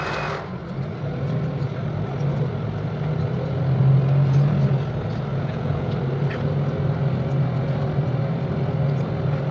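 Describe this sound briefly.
Steady low drone of a passenger vehicle in motion, heard from inside the cabin.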